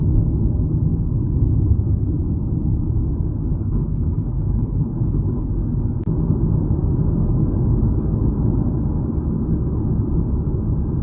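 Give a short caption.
Steady road noise of a car being driven: a low, even rumble of engine and tyres on the road, with no change in speed.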